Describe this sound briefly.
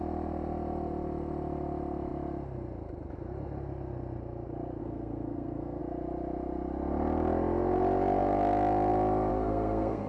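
1998 Honda XR250R's single-cylinder four-stroke engine running under way at a steady pitch.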